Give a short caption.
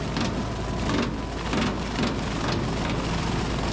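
RK37 tractor's engine running steadily under load while a rotary cutter mows brush.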